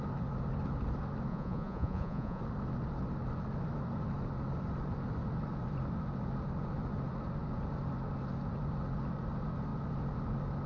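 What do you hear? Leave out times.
Unimog truck's diesel engine running steadily at cruising speed with road noise, a continuous low drone with a steady high whine over it.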